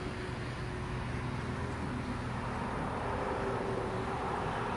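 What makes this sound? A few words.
traffic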